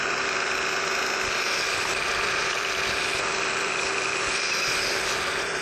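Milling machine spindle motor running steadily with a drill chuck fitted, a continuous hum and whine.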